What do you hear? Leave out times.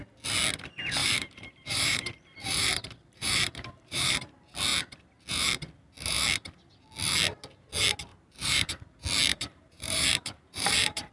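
Hot glue gun's trigger squeezed over and over.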